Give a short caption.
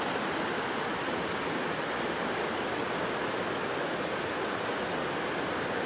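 Mountain brook rushing over rock slabs and small cascades: a steady roar of water.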